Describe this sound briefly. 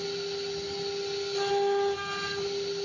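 CNC router spindle whining at a steady high pitch while its engraving bit cuts a design into a wood panel.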